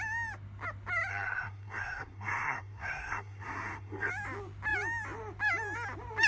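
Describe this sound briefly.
Twelve-day-old Labrador Retriever puppy crying in short, high, arching whimpers.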